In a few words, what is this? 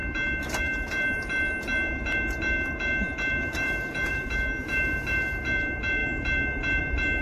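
crossing bell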